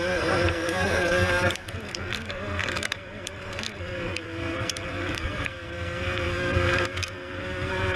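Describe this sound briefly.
Two-stroke engine of a KTM supermini dirt bike under racing load, heard from the bike itself.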